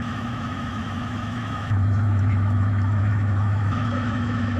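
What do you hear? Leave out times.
Electric motor of a spinning potter's wheel humming steadily, with a low mains-type hum under a higher whine.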